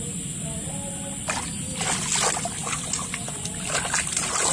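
Hands splashing and sloshing in shallow muddy water while groping for fish. Irregular splashes begin about a second in, and the loudest cluster comes near the end.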